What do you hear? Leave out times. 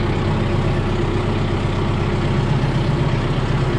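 Kubota loader tractor's diesel engine running steadily, heard from the operator's seat as the tractor drives into a shed.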